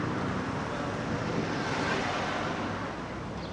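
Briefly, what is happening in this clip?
Car engine running amid street traffic noise.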